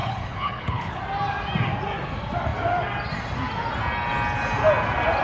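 Basketball being dribbled on a hardwood gym floor, with a few low bounces standing out, under the shouts and calls of players and spectators.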